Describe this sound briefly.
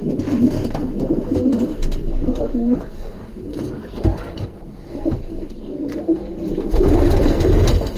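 Domestic pigeons cooing, a low wavering coo that goes on throughout.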